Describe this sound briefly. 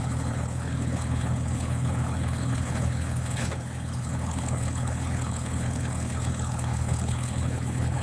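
1947 Farmall H's four-cylinder engine idling steadily.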